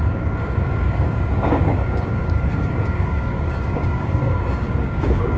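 Seibu 40000 series electric train, with a Toshiba IGBT-VVVF inverter and permanent-magnet synchronous motors, running at steady speed, heard from inside the passenger car: a steady rumble of wheels on rail with a constant high whine. A couple of faint knocks sound over it.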